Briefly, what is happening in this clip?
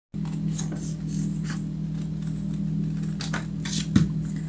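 Scissors snipping through a folded sheet of paper to cut out a heart, a few quiet irregular snips with some paper handling, over a steady low hum.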